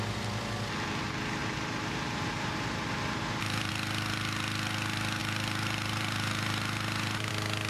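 Petrol-engined hot-air balloon inflator fans running steadily at full speed during cold inflation, a continuous engine drone with fan rush. The sound changes abruptly about half a second in and again near three and a half seconds in.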